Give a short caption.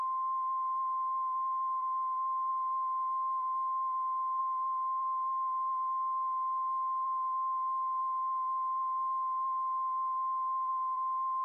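Steady 1 kHz reference tone of a colour-bars-and-tone test signal, one unbroken pitch.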